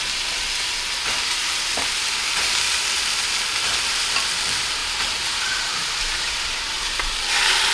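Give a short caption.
Crumbled chorizo frying in a cast-iron skillet.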